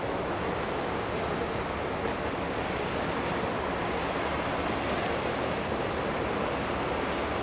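Steady rushing noise of the ferry Phivos moving past close by: its engines' rumble blended with the churn of water stirred up by its propellers.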